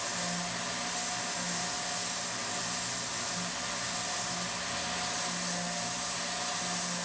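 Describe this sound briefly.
CNC milling machine running a small end mill through aluminum, with a steady spindle whine and cutting noise under an even hiss from the coolant nozzle.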